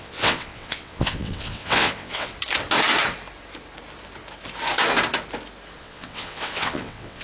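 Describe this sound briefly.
Irregular clicks, taps and short scrapes from a hand tool and gloved hands working a skinned skate wing on a cutting board, trimming away leftover thorns.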